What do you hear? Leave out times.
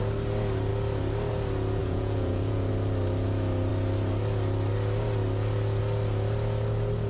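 Honda Talon side-by-side's 999 cc parallel-twin engine running loud and steady.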